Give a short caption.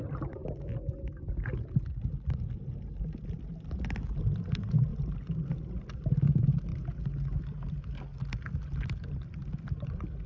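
Water sloshing and moving around a camera, heard mostly underwater as a muffled low rumble with scattered clicks and bubbling.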